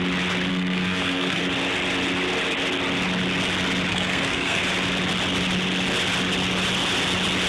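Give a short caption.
Twin Otter's twin PT6A turboprops droning steadily, heard inside the cabin with the jump door open and wind rushing past.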